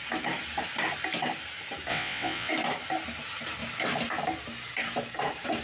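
A spatula scraping and stirring fried onions and freshly added ginger-garlic paste in a hard-anodised kadai, in quick irregular strokes over a light sizzle of frying.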